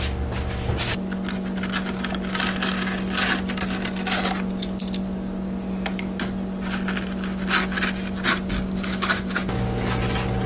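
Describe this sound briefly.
Scratching and rubbing as hands work carpet and fibre padding around a subwoofer on a car's rear deck board, with scattered sharp clicks and taps, over a steady low hum.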